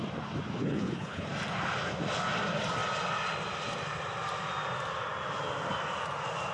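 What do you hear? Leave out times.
Jet engines of a Bombardier CRJ regional jet on the runway: a steady rumble with a whine that drops in pitch as it passes. After a cut, the louder jet engines of a Boeing 737 on the runway.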